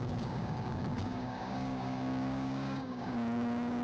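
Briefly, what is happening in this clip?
Peugeot 206 rallycross car's engine heard from inside the cockpit, run hard at high revs.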